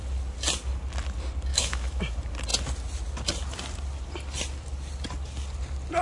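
A long-handled, narrow-bladed iron spade chopping into dry, straw-covered soil to dig out a burrow: short crunching strikes, about one a second.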